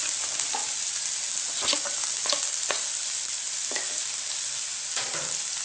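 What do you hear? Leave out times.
Chopped onions frying in hot oil with mustard seeds, cumin and curry leaves in a nonstick pan: a steady sizzle.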